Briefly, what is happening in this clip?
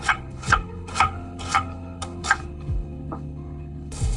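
Kitchen knife slicing an onion on a wooden cutting board.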